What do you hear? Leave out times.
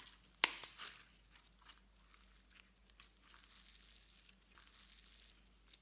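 Slime being peeled off a flexible plastic mold and pressed and rolled by hand, in irregular bursts of sticky clicking noise.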